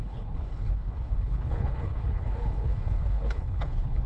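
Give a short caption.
Wind rumbling steadily over the microphone of a moving bicycle.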